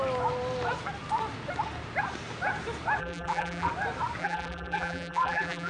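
Several high-pitched voices making short, overlapping yips and squeals, with one longer sliding call about half a second in.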